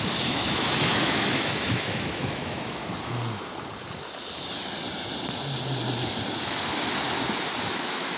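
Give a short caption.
Small sea waves breaking and washing up on a sand-and-pebble beach.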